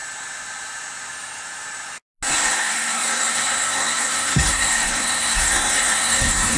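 Handheld electric heat gun blowing, a steady fan hiss with a faint hum, warming a dented plastic trailer cover so it can be pushed back into shape. The sound cuts out briefly about two seconds in and comes back louder, with a few dull low bumps in the last few seconds.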